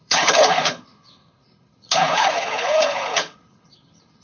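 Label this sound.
starter motor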